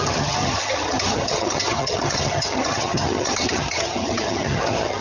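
Metal spatula scraping and clacking against a wok as Pad Thai noodles are stir-fried, in quick irregular strokes over a steady hiss of frying.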